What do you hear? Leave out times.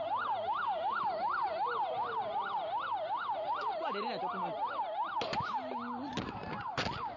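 Vehicle siren in fast yelp mode.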